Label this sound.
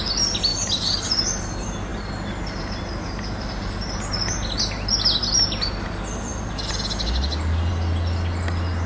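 bird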